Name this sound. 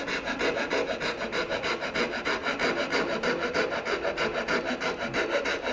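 coping saw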